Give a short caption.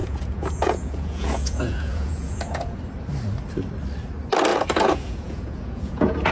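Metal tools and sockets clinking and clanking as they are picked from a socket set and handled, in scattered sharp clanks.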